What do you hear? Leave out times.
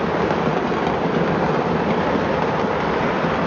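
Countless fireworks and firecrackers going off across a city at once, merging into one continuous crackling rumble.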